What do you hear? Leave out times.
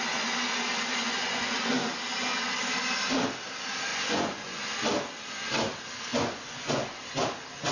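Steam locomotive starting away with a train: steam hissing.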